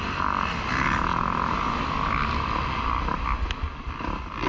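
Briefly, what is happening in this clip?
Yamaha YZ250F's four-stroke single-cylinder engine being ridden hard on a motocross track.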